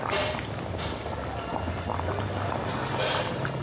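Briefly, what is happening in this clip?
Pot of chicken soup at a rolling boil on a portable gas stove: steady bubbling with many small pops and occasional hissy swells, over a steady low hum.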